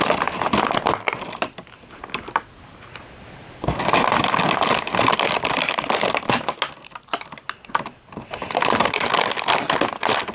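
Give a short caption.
Thin clear plastic toy packaging crinkling and crackling as small toy figures are pulled out of it, in three bouts with short pauses between.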